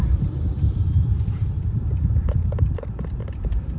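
Steady low road and engine rumble inside a moving car's cabin, with a quick run of light clicks about two and a half seconds in.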